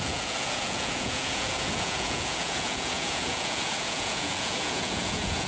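Waterfall: water falling steadily down a tall cliff into a pool, an even, continuous rush.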